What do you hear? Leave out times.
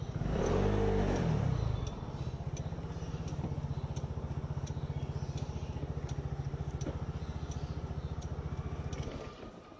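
Motor scooter engine running steadily.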